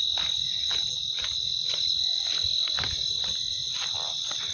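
Night chorus of crickets, a steady high-pitched trill, with the soft crunch of footsteps on a dirt path about twice a second.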